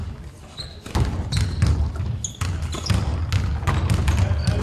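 A basketball bouncing on the wooden floor of a large sports hall as it is dribbled in play, with sharp repeated thuds. Short high squeaks, typical of trainers on the court, come in the second half.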